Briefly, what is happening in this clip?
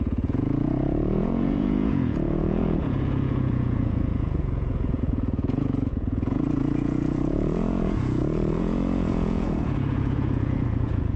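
A motor vehicle's engine running under load, its pitch repeatedly rising and falling as it revs up and eases off, with rattling over the top.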